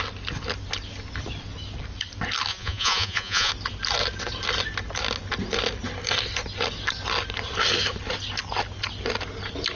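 A person chewing a crunchy mouthful of food close to the microphone, with many crisp crunches in quick succession.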